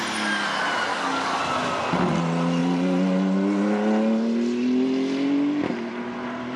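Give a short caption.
GT3 race car engines on a circuit. The engines pull up through the gears with sharp upshifts, and several cars pass at speed, the note dropping in pitch as each goes by.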